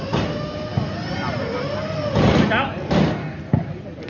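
Men's voices calling out across an outdoor volleyball court, with one sharp smack near the end, a hand striking the volleyball.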